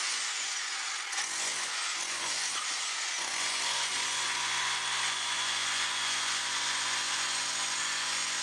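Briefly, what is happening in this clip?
Handheld electric power tool working into the concrete footing of a cast-iron hand pump to break it loose.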